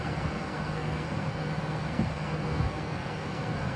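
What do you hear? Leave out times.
Diesel trains running at the platform.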